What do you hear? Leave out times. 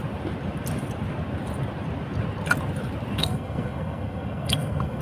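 A person chewing food close to the microphone, with a few sharp mouth clicks scattered through the chewing.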